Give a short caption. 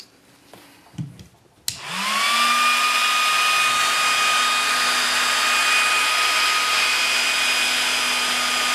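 Small electric cooling fan of a diode laser module switching on and running with a steady whine while the laser is fired in focus mode.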